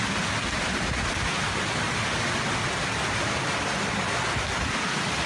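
A steady, even hiss of water, like rain or running water in the forest, with a few faint clicks.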